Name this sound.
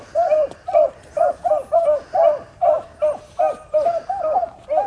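beagle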